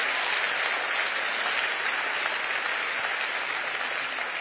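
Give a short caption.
Audience applauding.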